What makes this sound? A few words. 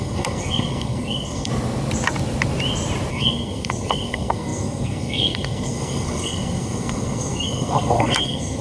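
woodland ambience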